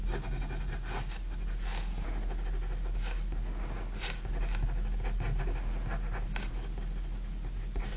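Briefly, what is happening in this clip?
Faber-Castell Art Grip Aquarelle watercolour pencil scratching across drawing paper in many short shading strokes, over a steady low hum.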